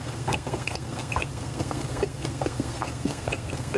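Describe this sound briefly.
A person chewing food close to the microphone, with many small irregular wet clicks and crunches, starting on a fried dumpling. A low steady hum runs underneath.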